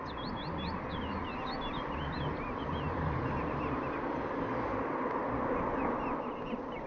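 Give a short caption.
Many small birds chirping and peeping over a steady outdoor background hiss.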